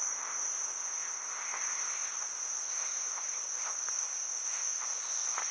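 A steady high-pitched chorus of insects singing in summer woods, with footsteps swishing through tall grass and a sharp little snap about five and a half seconds in.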